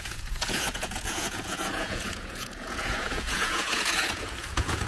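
Flexible aluminium-foil dryer vent hose crinkling and scraping as it is pulled and stretched out by hand.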